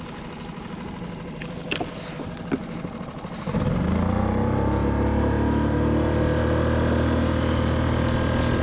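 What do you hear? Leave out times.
Small outboard motor on a one-person skiff.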